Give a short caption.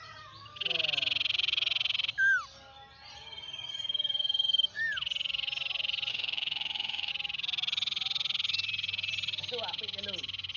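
Common iora singing: long held whistles, a few down-slurred notes, and long stretches of rapid buzzy trilling.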